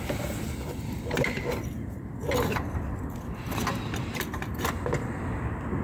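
Hands working among wiring and plastic parts in a van's engine bay: a handful of sharp clicks and knocks, the loudest about one and a half seconds in, over steady low background noise.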